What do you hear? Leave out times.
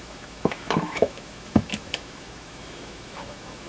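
Hard plastic parts of a water-pump pressure-control unit knocking and clicking as they are handled and fitted together: a dozen or so short, irregular knocks.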